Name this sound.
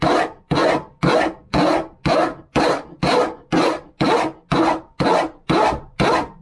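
file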